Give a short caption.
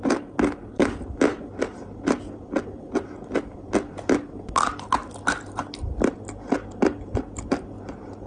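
Close-miked chewing of dry, powdery white chunks.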